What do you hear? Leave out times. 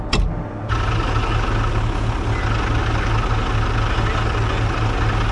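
A skid-steer loader's diesel engine running, heard from inside the cab.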